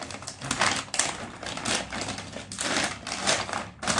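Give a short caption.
Thin plastic bag crinkling in irregular crackles as it is pulled open, with the small plastic connectors inside shifting against it.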